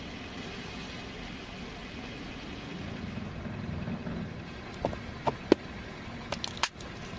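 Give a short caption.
A car tyre rolls over a plastic toy tiara and crushes it with a burst of sharp cracks and snaps.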